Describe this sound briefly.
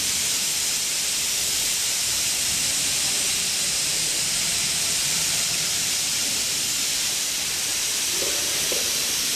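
A steady, high hiss that goes on without a break, with no tone or rhythm in it.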